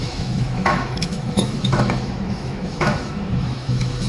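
Light clicks and clinks of small metal parts as a spray gun is taken apart by hand, while its needle is drawn out and parts are set down. The clicks come irregularly, several close together in the first half.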